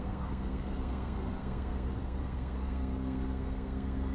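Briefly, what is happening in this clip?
BMW GS motorcycle's boxer-twin engine running at a steady road speed, its pitch shifting slightly now and then, under a constant rush of wind and road noise.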